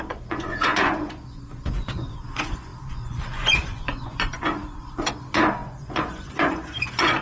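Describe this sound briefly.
Hand crank turning over a 1947 Case VAC tractor's engine.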